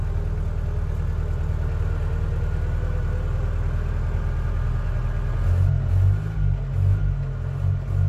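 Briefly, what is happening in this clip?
Tractor engine running, heard from inside the cab.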